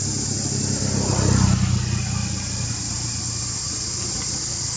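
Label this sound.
vehicle engine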